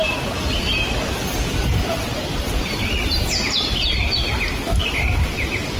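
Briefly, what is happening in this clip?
Small birds chirping and singing.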